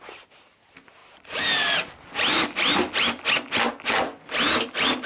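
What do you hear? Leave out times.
Cordless drill-driver driving wood screws into a plywood workbench top in short trigger bursts. Each burst has a quick rising whine as the motor spins up.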